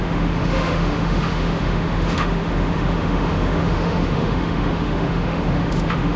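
Steady low mechanical drone with a constant hum, and a few light metallic clicks as the trailer brake's slack adjuster and pushrod clevis are lined up by hand.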